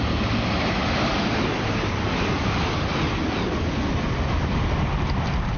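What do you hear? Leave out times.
Virgin Trains Class 221 Super Voyager diesel-electric unit approaching and passing through at speed.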